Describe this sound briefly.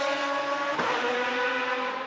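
Ferrari 550 GT1 race car's V12 at full throttle in three long accelerating runs, the pitch climbing through the gears and dropping at each upshift. A couple of sharp cracks fall between the runs.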